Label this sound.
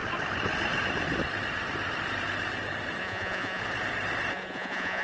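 engine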